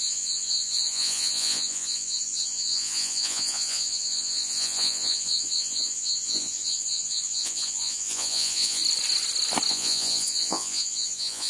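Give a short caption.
Night insects calling.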